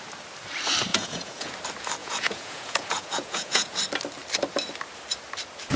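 Knife cutting into a whole yellowtail behind the gill plate: a run of crisp ticks and crackles, several a second, as the blade works through skin and scales. Near the end a louder rustling sets in as the fish is handled on the paper towel.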